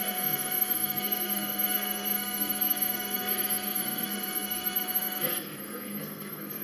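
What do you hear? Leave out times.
A steady machine-like whine made of several fixed pitches, high and low.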